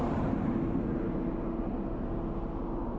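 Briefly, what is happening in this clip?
Road traffic heard from a motorcycle stopped at an intersection: a steady low engine rumble with several cars passing.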